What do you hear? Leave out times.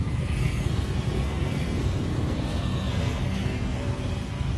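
Steady street traffic noise: a continuous low rumble of vehicles with no separate events standing out.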